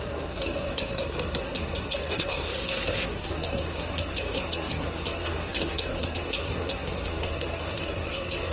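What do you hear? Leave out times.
Tractor engine running steadily, driving a belt-driven tubewell pump, with a fast rattling tick over the low rumble. The pump is being primed and is not yet drawing water.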